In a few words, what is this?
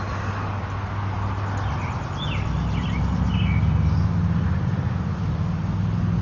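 train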